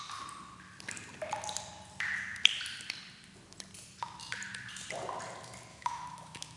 Soundscapes > Indoors
This is a recording of dripping into a munitions store in the abandoned WWII Italian military installation on Mont Chaberton in the French Alps (the border moved after the war). The location is on the summit at 3,131 m and there is still snow and ice in the interiors, even in July when this was recorded. The combination of snow, ice, flooded interiors and simply getting to the location made this a difficult recording. Recording was made with a pair of Primo EM272s into a Zoom F3.